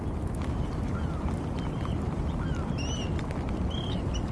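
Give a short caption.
Wadden Sea shore ambience.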